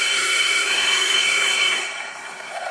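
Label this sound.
buzzer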